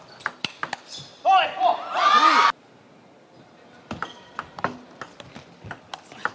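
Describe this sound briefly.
Table tennis rally.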